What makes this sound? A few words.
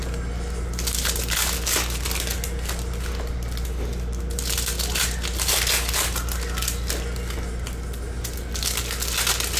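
card pack wrapper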